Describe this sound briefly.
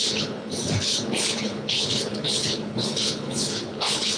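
A Chihuahua–toy poodle mix eating dry dog food.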